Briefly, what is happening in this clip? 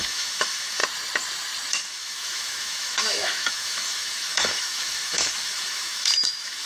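Machete chopping side branches off a piece of wood.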